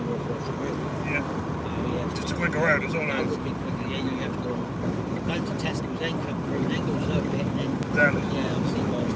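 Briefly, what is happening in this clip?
Road noise inside a moving car's cabin.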